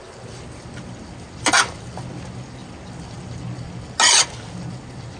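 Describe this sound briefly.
Scattered sharp knocks and clicks, about eight of them, over a low steady background.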